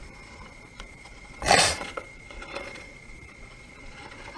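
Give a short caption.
Glass shot glass slid in circles over a paper Ouija board: soft scraping and rustling.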